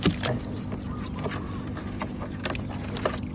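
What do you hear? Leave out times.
Clicks, knocks and rattles of a wire-mesh crab trap being handled with crabs inside.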